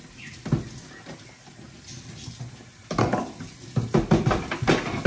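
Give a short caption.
Dishes being washed by hand at a kitchen sink: tap water running and splashing, with plates and a plastic dish rack clattering and knocking.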